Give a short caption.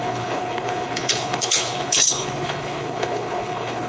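Small, sharp metallic clicks as a screwdriver is fitted to and turned in the lock screws of a flintlock rifle.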